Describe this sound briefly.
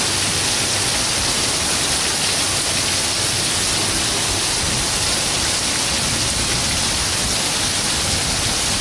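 Heavy thunderstorm downpour: a steady, dense hiss of rain pouring onto pavement and parked cars.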